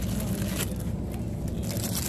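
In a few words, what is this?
handling noise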